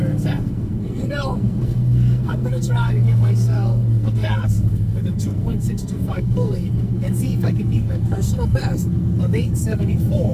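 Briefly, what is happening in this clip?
Coyote 5.0 V8 of a 1979 Ford Fairmont heard from inside the cabin while driving.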